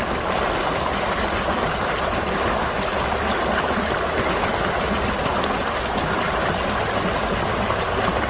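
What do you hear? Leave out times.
Shallow rocky stream rushing and splashing over stones in a steady, unbroken flow.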